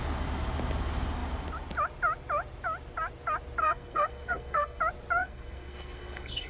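A wild turkey yelping: a string of about a dozen evenly spaced, dipping notes, roughly three a second, running for nearly four seconds. It starts about two seconds in, after a steady low rush.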